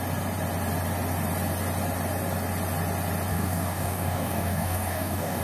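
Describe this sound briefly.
Diesel engines of a loaded Canter dump truck and a Komatsu PC200 excavator running under load as the excavator pushes the leaning truck through sand.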